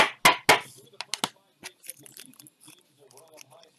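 Rigid clear plastic toploader card holders clacking as they are handled: three sharp clacks in quick succession, then a couple of lighter clicks.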